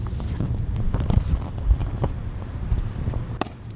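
A shaken aluminium soda can being handled and thrown onto asphalt, giving scattered knocks and clatters with a sharp click near the end, over a steady low rumble.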